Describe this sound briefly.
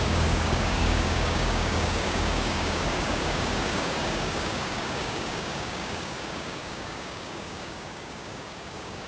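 Steady, even rush of a waterfall.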